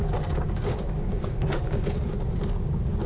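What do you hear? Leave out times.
Wind buffeting the microphone with a steady low rumble while a cyclocross bike is ridden fast over rough ground, with frequent sharp rattles and knocks from the bike and its mount.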